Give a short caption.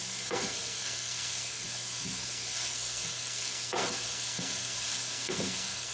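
Grated carrot frying in olive oil in a pan, a steady sizzle.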